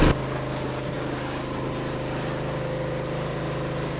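Pressure washer running steadily: an even motor hum with a faint hiss over it.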